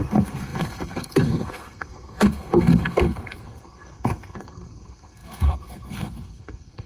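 A string of sharp knocks and bumps from a small wooden boat being handled as a plastic bottle fish trap is held over the side and let go, the loudest two close together about two seconds in.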